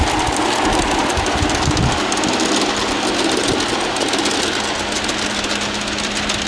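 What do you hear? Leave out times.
A G scale model train, two NW2 diesel switchers pulling boxcars, rolling along garden railway track: a steady hum from the locomotives with a dense run of fine clicking from the wheels on the rails.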